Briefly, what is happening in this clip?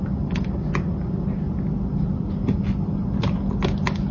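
Light, irregular clicks and taps of small metal lock parts being handled and fitted into an open Emtek mortise lock body, over a steady low hum.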